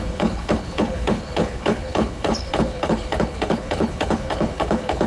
Soundscapes > Nature
Roof drip morning ambience synchronized 07/04/2022
Roof drip morning ambience synchronized
field-recordings, water-drops, Sounds-drip